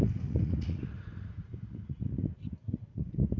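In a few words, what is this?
wind noise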